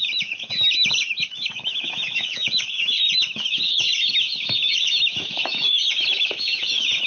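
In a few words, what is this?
chick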